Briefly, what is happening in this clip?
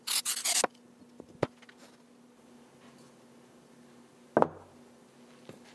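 Handling noise from assembling a wooden test-tube stand: scattered light knocks and clicks as the wooden parts and glass test tubes are set down and dropped into their holes.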